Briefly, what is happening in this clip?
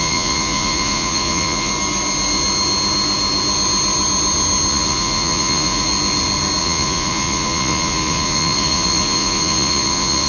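A steady whir with a constant high-pitched whine and hiss, unchanging throughout.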